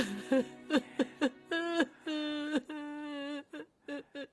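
A woman crying: short broken sobs, then long wavering wails.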